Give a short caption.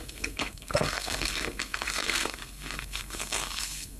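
Close-miked chewing of fresh strawberries and whipped cream. Crunching, wet bites come in irregular bursts, with short pauses between mouthfuls.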